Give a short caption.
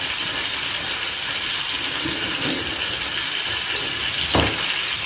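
Tandoori-marinated chicken sizzling in hot oil: a steady frying hiss.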